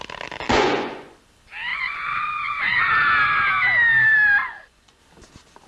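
A rushing noise that swells sharply about half a second in, then a high, wavering, scream-like cry lasting about three seconds, its pitch slowly falling before it stops.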